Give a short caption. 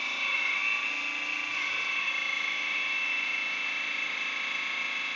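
Hydraulic pump of a 1/14 JDMODEL RC excavator running with a steady high whine while the stick cylinder is worked.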